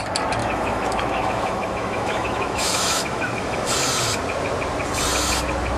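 Aerosol spray paint can hissing in three short bursts, each about half a second long and a little over a second apart, as a coat of paint goes on.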